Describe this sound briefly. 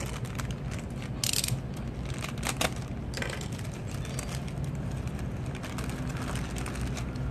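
A Funko Mystery Minis cardboard blind box is opened and its foil bag crinkled and torn open by hand: scattered crackles and rustles.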